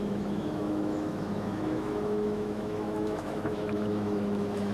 Ukraine / Vinnytsia / project Alley 12,7 / sound #18 / water scooter
27 June 2020, 15:25